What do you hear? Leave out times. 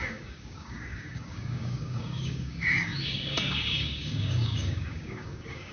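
Outdoor ambience.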